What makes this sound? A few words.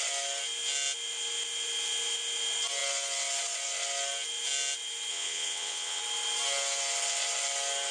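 milling machine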